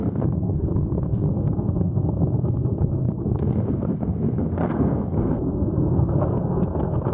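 Strong wind buffeting the microphone on the deck of a sailing ship, a loud, steady low-pitched noise. A faint steady hum comes in twice, for about three seconds each time.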